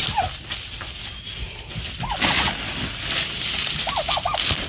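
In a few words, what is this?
turkey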